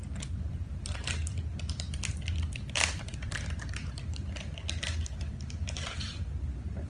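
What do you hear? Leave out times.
Small plastic toy doll and accessories being handled on a table: scattered light clicks and rustles.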